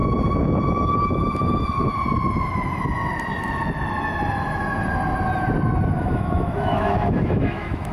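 Fire engine siren sounding over the truck's engine and road rumble; its pitch climbs slightly, then slowly winds down over several seconds. Near the end the siren fades and the sound drops away as the truck moves off.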